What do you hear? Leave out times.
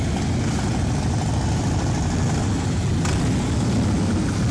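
A steady stream of cruiser and touring motorcycles riding past one after another at low speed, their engines blending into a continuous loud, deep rumble.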